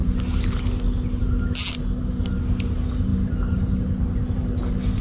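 Low, fluctuating rumble of wind on the microphone under a steady low hum, with one short, sharp hissing buzz about one and a half seconds in.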